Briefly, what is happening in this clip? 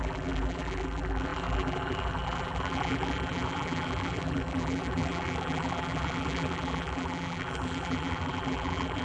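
Bristol VR double-decker bus's engine and drivetrain heard from inside the saloon as it drives along.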